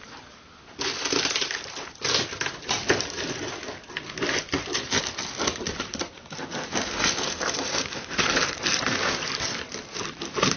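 Plastic wrap and packing tape crinkling and tearing as a large cardboard box is cut open with scissors. It starts about a second in as a dense run of crackles, with a brief lull a little past the middle.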